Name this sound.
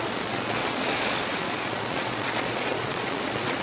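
kitten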